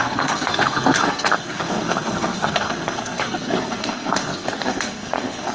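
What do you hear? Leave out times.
Horse-drawn cart on the move: irregular clopping of hooves and knocks from the cart, growing gradually fainter.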